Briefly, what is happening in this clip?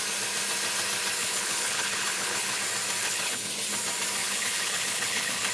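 Belt grinder running with a steel round-knife blank pressed against the moving belt: a steady grinding hiss over the faint hum of the motor.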